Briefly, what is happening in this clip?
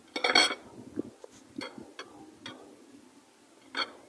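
A spoon clinking and scraping against a bowl and plate as food is dished out: a scatter of light clinks.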